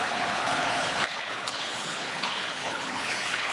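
Ice hockey rink sounds during play: skates scraping on the ice over a steady hiss, with a few sharp clacks of sticks and puck. The sound drops abruptly about a second in.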